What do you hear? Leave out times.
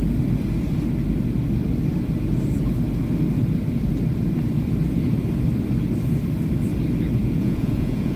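Steady, low cabin rumble of a Boeing 737-800 in flight: the CFM56-7B turbofan engines and the rush of air past the fuselage, heard from a window seat by the wing. The level holds even throughout, with no change in engine power.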